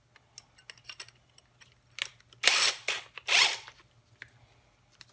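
Clicks and rattles of a drill bit being changed in the keyless chuck attachment of a cordless impact wrench, with two short rasping bursts a little before halfway and again just after it.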